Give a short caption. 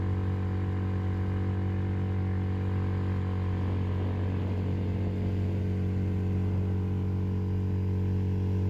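Boat's outboard motor running steadily at cruising speed, its pitch and level unchanging.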